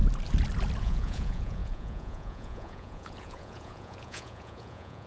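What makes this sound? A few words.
water lapping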